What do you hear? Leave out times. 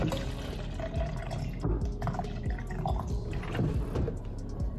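Water poured from a plastic gallon jug into a plastic protein shaker bottle, with about four louder irregular knocks along the way.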